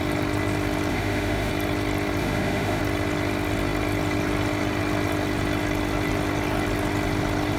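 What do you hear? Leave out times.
Small aquarium pump humming steadily, with water bubbling in the fish bowl from its tube.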